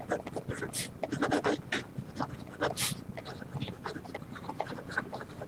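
Felt-tip pen writing on paper: a run of short, faint scratching strokes as the letters are drawn.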